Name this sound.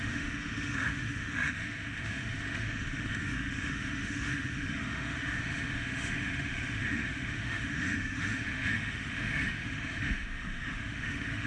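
motocross bike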